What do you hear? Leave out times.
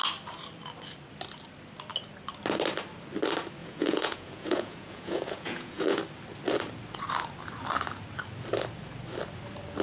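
Pieces of baked clay being bitten and chewed close to the mouth.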